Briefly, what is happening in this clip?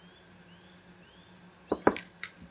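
A few clicks and knocks of a spoon and small ceramic dishes as salt and spices are measured into a bowl.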